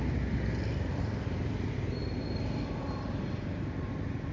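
Steady low rumbling noise, with a faint thin high tone for about a second near the middle.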